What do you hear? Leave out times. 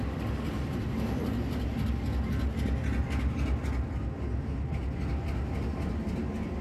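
Diesel-electric RGE 20 locomotive running as it approaches and passes beneath.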